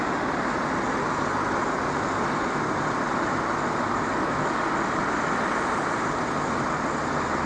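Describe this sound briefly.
Steady road-traffic noise: an even rush of vehicle sound with no distinct events and no train passing.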